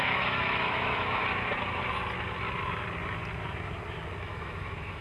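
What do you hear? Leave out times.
Two drag cars, one of them a twin-turbo LS-powered Chevy II Nova, running hard down the strip side by side. Their engine noise fades steadily as they pull away.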